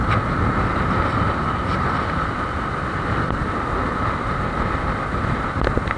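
Steady rush of wind and road noise on the microphone of a moving motorcycle, with two sharp clicks about three and five and a half seconds in.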